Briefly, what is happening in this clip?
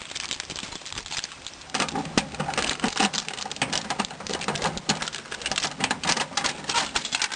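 Bunch of keys jangling and clicking in the lock of a metal letterbox, with the box rattling as it is opened.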